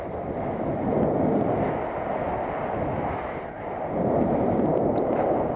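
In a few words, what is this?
wind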